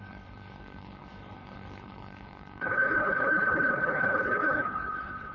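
A ringing tone made of a few steady high pitches starts suddenly about two and a half seconds in, holds for about two seconds and then fades away.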